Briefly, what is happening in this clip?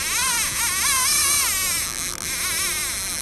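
Fishing reel's ratchet buzzing as a hooked kingfish pulls line off the spool, its pitch wavering up and down with the speed of the fish's run.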